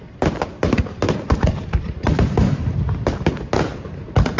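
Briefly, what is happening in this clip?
Fireworks display.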